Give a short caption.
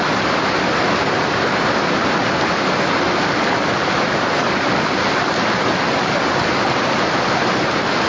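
Steady, even rushing noise of water, with no change in level.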